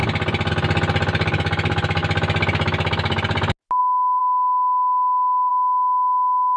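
A boat engine running with a fast, steady pulsing beat, cut off abruptly about three and a half seconds in. After a moment's silence, a steady one-pitch test-tone beep of the kind played with colour bars follows.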